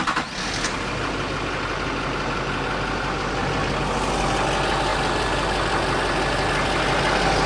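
6.6-litre Duramax V8 turbo-diesel starting, with a few uneven pulses in its first moment, then settling into a steady idle. It starts right up after a fuel filter change, the sign that the fuel system was properly bled of air.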